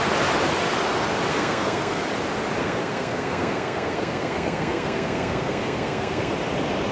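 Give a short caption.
Ocean waves breaking on a beach.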